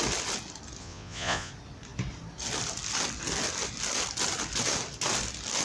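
Plastic crinkling and rustling in irregular crackly bursts, sparse for a moment about a second in, then busy again from about two and a half seconds in.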